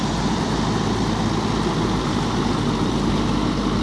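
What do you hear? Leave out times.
Schlüter Super 1500 TVL tractor's diesel engine running steadily under load while pulling a plough through the ground.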